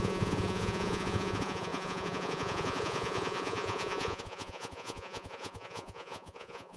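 Predator 301cc single-cylinder four-stroke engine running with a fast, even beat, then switched off about four seconds in. It coasts down with slower and slower dying pulses until it stops.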